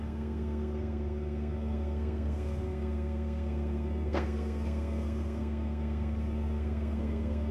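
Excavator's diesel engine running at a steady pitch, with a single click about halfway through.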